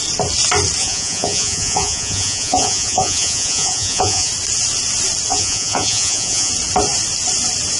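Chicken pieces, sliced onion and tomato sizzling in oil in a frying pan while a wooden spatula stirs them, with irregular light scrapes and taps of the spatula against the pan over a steady sizzle.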